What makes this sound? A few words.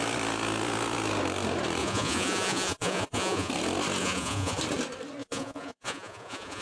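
motorcycle engine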